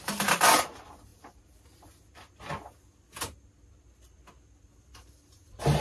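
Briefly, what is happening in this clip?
Handling noises in a small room.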